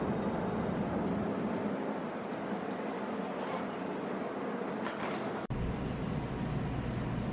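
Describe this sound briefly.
MAX light-rail train pulling into the platform and running past.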